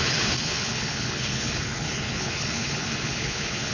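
Steady hiss, like a fan or air blower running, easing slightly about half a second in.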